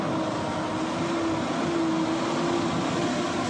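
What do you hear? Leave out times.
Mitsubishi Triton pickup, loaded with cargo, climbing a slippery mud slope.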